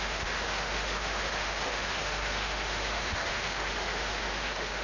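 A large audience applauding, a dense steady patter of many hands that thins out near the end.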